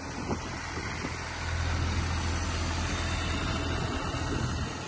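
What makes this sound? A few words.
excavator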